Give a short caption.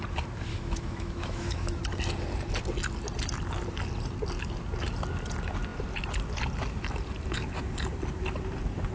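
Close-miked eating: people biting into and chewing steamed dumplings, with many short wet mouth clicks and smacks throughout.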